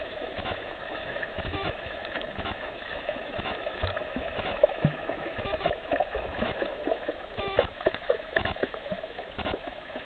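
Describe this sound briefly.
Underwater sound picked up by a camera in its waterproof housing during a snorkel: a steady muffled hum of the water.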